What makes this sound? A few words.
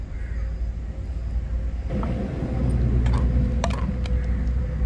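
wind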